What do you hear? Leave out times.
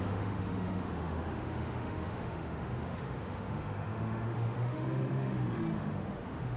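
Street traffic with cars passing close by, a steady engine and tyre rumble.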